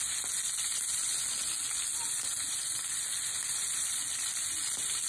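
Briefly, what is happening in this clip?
Strip steak frying in oil with chopped onions and green and red peppers in a pan: a steady high sizzle with a few sharp pops scattered through it.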